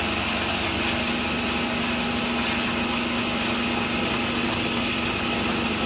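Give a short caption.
Table saw running, its blade cutting a 4x4 teak post that a cordless drill turns slowly above it on a homemade table-saw lathe, shaving the post into a round dowel.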